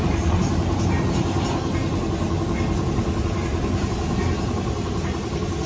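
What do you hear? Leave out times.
Air compressor running steadily with a constant hum, under the hiss of compressed air from a paint spray gun in use.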